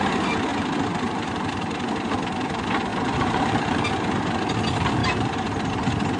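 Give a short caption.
A tractor's diesel engine idling steadily.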